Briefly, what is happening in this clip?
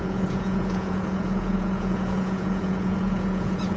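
Mecalac machine's diesel engine running at a steady speed, heard inside its cab, with a few faint rattles and clicks.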